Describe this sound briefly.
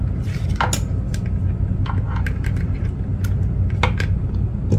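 Scattered small clicks and taps of alligator clips, test-lead plugs and a plastic watt meter being handled and clipped onto battery terminals, over a low steady hum.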